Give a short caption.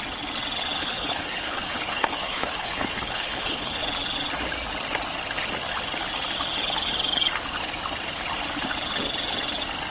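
Night insects calling.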